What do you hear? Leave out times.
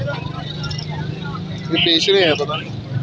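Steady low hum of a motor vehicle engine.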